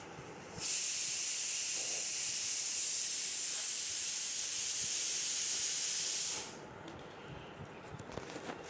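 A loud, steady hiss that starts about half a second in, holds evenly for about six seconds and then cuts off, followed by a few faint light clicks.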